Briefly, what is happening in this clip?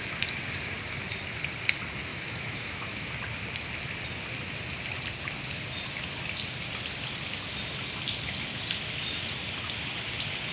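Steady rain falling on wet concrete and puddles: a constant hiss with scattered sharp drop impacts, a few of them louder and close by.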